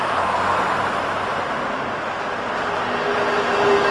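Dual-mode bus passing close by on the street: a steady haze of tyre and road noise, with a steady tone coming in about three seconds in and growing loudest near the end as the bus goes past.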